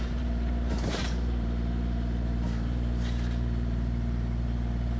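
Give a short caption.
Bobcat CT2025 compact tractor's 25 hp diesel engine running steadily as the tractor drives off.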